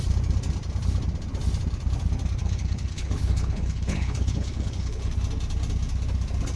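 Houseboat's inboard engine running steadily under way, a deep, even rumble heard up close at the stern, where it makes the kitchen shake.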